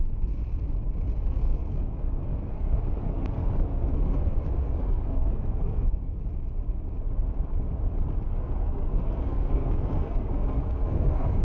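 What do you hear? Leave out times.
Steady road noise inside a moving car: tyre and wind rumble, heaviest in the low end, with a few brief dips.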